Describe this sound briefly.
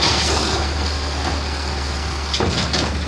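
Diesel engine of an automated side-loading garbage truck running, with scattered clanks.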